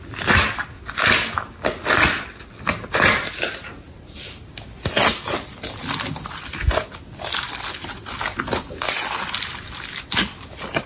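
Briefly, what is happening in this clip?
Slime being pressed, stretched and squeezed by hand, giving a dense crackling of small pops and clicks.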